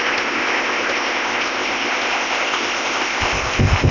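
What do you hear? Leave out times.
Shallow stream running over stones, a steady rushing of water, with a few low thumps now and then.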